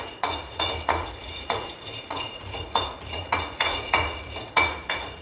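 A metal spoon scraping and knocking against a stainless-steel kadai as raw peanuts are stirred in dry-roasting, about three strokes a second, with the pan ringing briefly after each stroke and the peanuts rattling across the metal.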